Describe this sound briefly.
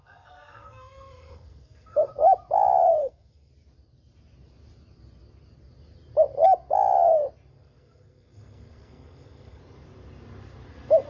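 Spotted dove cooing.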